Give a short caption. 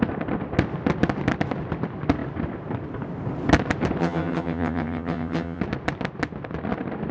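Aerial firework shells bursting in rapid succession: a dense, unbroken barrage of bangs mixed with crackling, with no pauses between bursts.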